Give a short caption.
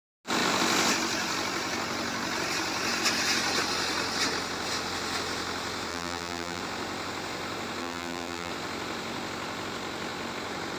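Tractor-driven paddy thresher running steadily while threshing rice, the tractor engine and the thresher drum making a continuous mechanical hum.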